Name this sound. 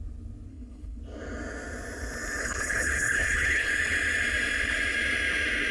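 barn owl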